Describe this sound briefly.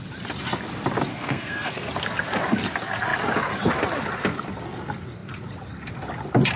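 Water splashing and dripping with a light rattle as a bamboo fish trap is lifted and handled out of flooded paddy water.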